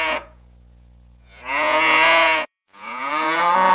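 Cattle mooing: three moos of about a second each, the pitch swelling and then sagging, each cut off abruptly.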